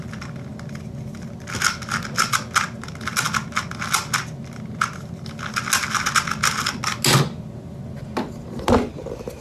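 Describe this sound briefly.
GAN 249 v2 2x2 speed cube being turned by hand.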